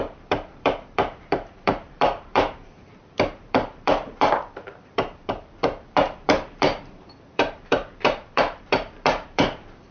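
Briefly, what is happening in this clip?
Hatchet chopping into a raw birch blank held upright on a wooden chopping stump, roughing out the shape of a kuksa.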